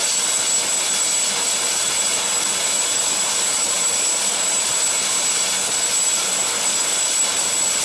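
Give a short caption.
Turbine helicopter running at ground idle with its rotor turning: a steady turbine whine with a high, even tone over a constant rushing hiss.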